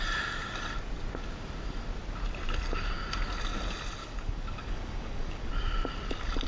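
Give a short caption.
A hooked kingfish thrashing and splashing at the surface beside a kayak, with three short bursts of a high, buzzing tone over the splashing, most likely the spinning reel's drag giving line as the fish surges. Sharp water slaps and clicks, over a low steady rumble of water and wind on the microphone.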